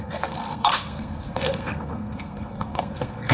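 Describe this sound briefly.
Steady low room hum with a few scattered small clicks and knocks.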